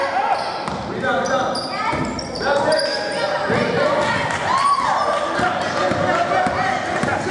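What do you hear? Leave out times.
A basketball bouncing on a hardwood gym floor as it is dribbled. Voices of players and spectators carry on throughout, echoing in the large gym.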